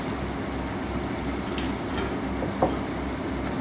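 Heavy diesel engine of a crane running steadily with a low, even throb. A few sharp metallic clinks and one knock just under three seconds in sound over it.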